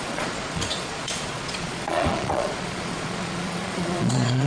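White ceramic bowls and a spoon clinking and knocking lightly as a fried egg is slid out of one bowl onto a plate of rice, a few separate knocks, the loudest about two seconds in.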